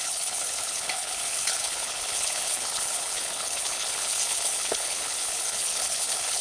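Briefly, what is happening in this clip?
Chicken curry sizzling in an aluminium pot over a wood fire.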